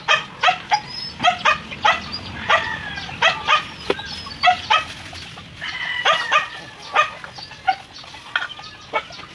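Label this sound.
animal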